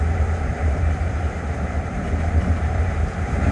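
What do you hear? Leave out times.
Inside the car of an Osaka Metro New Tram 200 series, a rubber-tyred automated guideway train running at speed: a steady low rumble from the tyres on the guideway, with a faint steady tone over it.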